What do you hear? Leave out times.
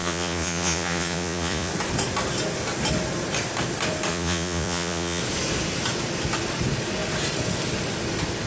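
Metal spatulas scraping and clacking on a steel teppanyaki griddle as egg and rice are chopped and turned, with many short irregular clacks over a steady frying sizzle.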